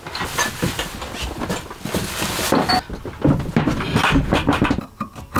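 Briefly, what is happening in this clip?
Gear being rummaged out of a bag and set down on a plywood floor.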